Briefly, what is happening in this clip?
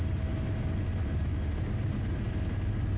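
Boeing 787-8's GEnx turbofans at takeoff thrust, heard inside the cabin over the wing, with a heavy low rumble from the takeoff roll.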